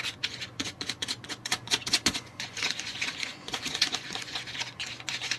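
A small tool scraping and tapping in a thin plastic candy-kit tray while strawberry topping is stirred: a quick, irregular run of light clicks and scrapes.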